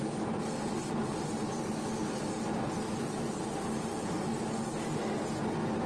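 130 W CO2 laser cutting machine running as it cuts carpet: a loud, steady rushing hiss with a faint hum underneath.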